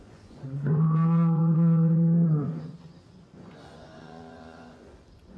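Holstein cow in labour mooing: one long, loud, low moo about a second in, then a fainter, drawn-out one.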